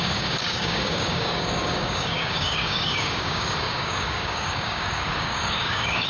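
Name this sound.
birds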